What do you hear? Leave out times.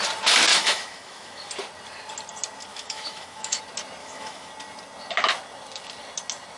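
Hand tools and sockets clinking on metal while the carburetor's mounting nuts are worked: scattered light ticks.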